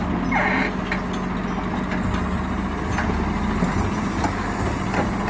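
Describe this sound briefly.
CAT backhoe loader's diesel engine running steadily while its backhoe digs soil.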